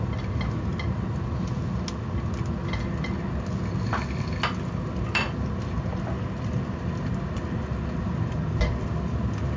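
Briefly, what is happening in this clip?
Egg-dipped salmon pieces sizzling as they fry in oil in a wok, with sharp clicks of tongs against the pan as the pieces are turned.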